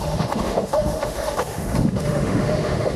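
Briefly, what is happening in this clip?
Snowboard sliding and scraping over firm, tracked snow: a continuous rough hiss with a low rumble from wind on the microphone.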